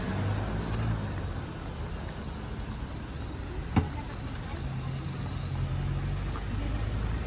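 Road traffic: motor vehicle engines running with a steady low hum. A single sharp knock comes about three and a half seconds in.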